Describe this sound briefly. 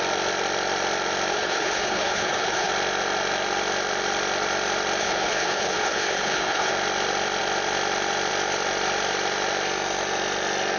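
Small electric bike tire pump running steadily, a constant motor hum with hiss, pumping air into a plastic 2-liter bottle to build up pressure inside it.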